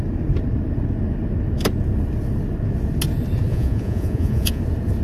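Steady low rumble of a car driving, heard from inside the cabin. Three light clicks come about a second and a half apart in the middle.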